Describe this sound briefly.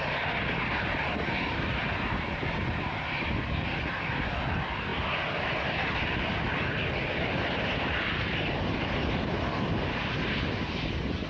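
Jet engines of a Peach Airbus A320-214, its CFM56-5B turbofans running on the runway: a steady rush of jet noise.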